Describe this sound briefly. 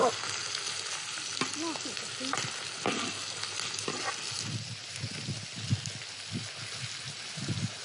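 Meat sizzling and crackling in a wide steel wok-shaped pan over an open fire.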